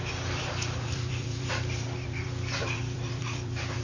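A baby breathing hard and huffing with effort, over a steady low hum.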